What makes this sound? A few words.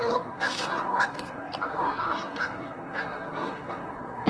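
geese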